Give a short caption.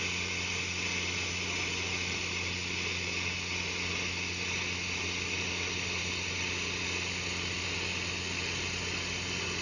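Tenya CUT 50 air-plasma cutter slicing through 6 mm steel plate in one long unbroken cut, the arc giving a steady loud hiss.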